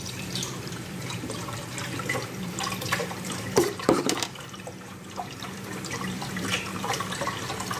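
Milk pouring in a steady stream from a one-litre carton into a cooking pan, splashing and trickling, with a brief louder knock about four seconds in.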